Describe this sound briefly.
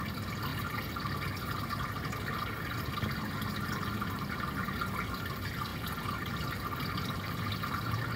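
Small shallow brook babbling and trickling steadily over a pebbly bed.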